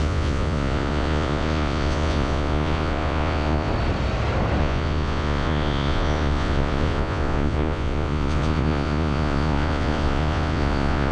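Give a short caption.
Riding noise from a Honda Shine 125 motorcycle on the move, picked up by a GoPro's built-in microphone: steady wind rumble over the mic, with the bike's single-cylinder engine and passing traffic underneath.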